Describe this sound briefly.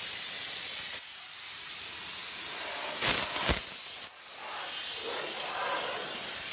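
Steam jetting from the trigger gun of an LPG-fired 12-bar steam car washer onto a car door: a loud, continuous hiss. It is broken by a few brief thuds.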